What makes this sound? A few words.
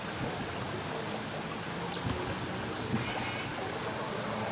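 woodland ambience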